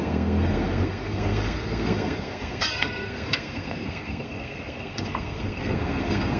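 Vintage open-top double-deck electric tram running along its track, a steady low rumble of wheels on rail that swells as it draws near. A brief metallic ring about two and a half seconds in.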